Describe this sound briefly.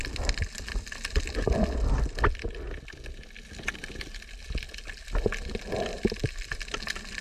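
Underwater ambience through a camera held below the sea surface: a muffled, uneven rush and slosh of water with low rumbles, and scattered faint clicks.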